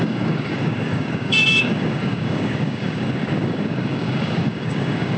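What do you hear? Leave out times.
Hero Splendor motorcycle's single-cylinder four-stroke engine running steadily under way, mixed with wind and road noise.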